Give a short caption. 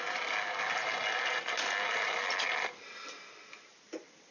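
Tri-ang model train running along the track.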